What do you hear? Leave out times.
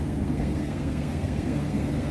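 Sea surf washing and churning over rocks in a steady, continuous rush of water.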